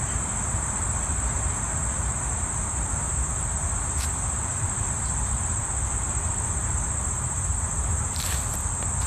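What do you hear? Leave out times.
Steady, unbroken high-pitched chorus of insects, with a low rumble underneath and a few faint ticks.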